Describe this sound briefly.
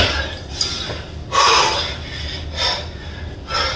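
A man breathing hard in quick, even breaths, with a few louder gasping breaths, out of breath from exercise.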